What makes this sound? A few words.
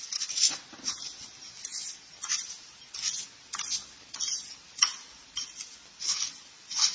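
spoon in bowl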